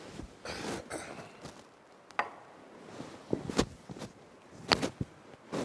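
Handling noise close to the microphones as papers and a book are handled on a table: a rustle about half a second in, then about six sharp taps and knocks at irregular intervals.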